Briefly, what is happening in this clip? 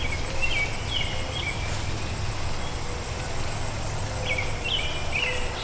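Outdoor ambience of scattered short bird chirps over a steady low hum.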